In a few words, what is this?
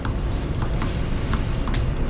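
stylus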